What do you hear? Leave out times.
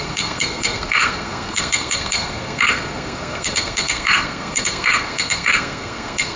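Typing on a smartphone's on-screen Android keyboard: an irregular run of short, sharp clicks, about thirty in all, coming in quick clusters with brief pauses between words.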